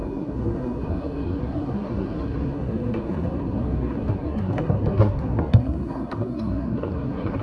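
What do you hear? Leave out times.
JCB backhoe loader's diesel engine running steadily under load while its backhoe bucket digs into a pile of broken stone, with several bursts of rocks clattering and crunching against the steel bucket.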